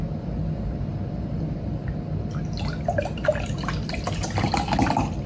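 Milk poured from a carton into a tall glass tumbler, the liquid splashing into the glass; it starts about two and a half seconds in and stops shortly before the end.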